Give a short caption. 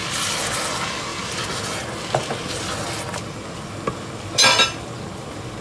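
Sizzling in a hot pot as a glass of water goes onto the rice, fava beans and dill, with a spoon stirring and clinking against the pot.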